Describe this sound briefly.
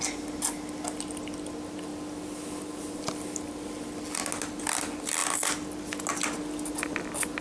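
Baby wombat suckling milk from a syringe with a rubber teat.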